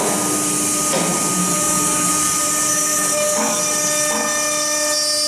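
Blue Elephant CNC door lock machine running, its spindle motors giving a steady whine of several held tones over a hiss. Short noises come over it about half a second in and again around three and a half seconds in.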